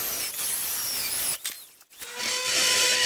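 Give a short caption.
Handheld rotary tool with a cutting bit whining at high speed as it cuts a circular hole through a wooden plank ceiling.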